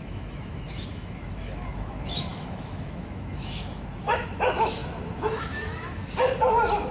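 Steady high chirring of insects, with dogs barking in short bursts in two quick clusters from about three and a half seconds in.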